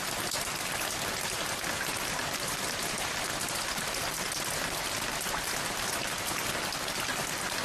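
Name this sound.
rain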